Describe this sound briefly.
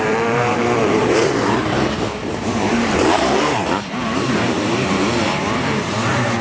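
Motocross sidecar outfits' engines racing hard, the note climbing and dropping again and again with the throttle as they take the hill.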